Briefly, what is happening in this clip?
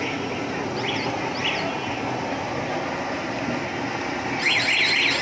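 Fritters deep-frying in a wok of bubbling oil, a steady sizzle under street noise.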